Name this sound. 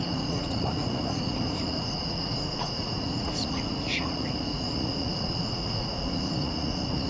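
crickets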